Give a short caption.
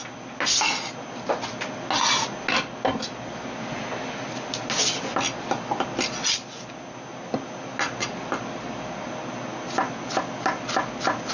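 Kitchen knife slicing halved okra pods on a cutting board.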